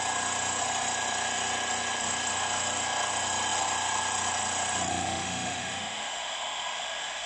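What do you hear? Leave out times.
Milling machine running.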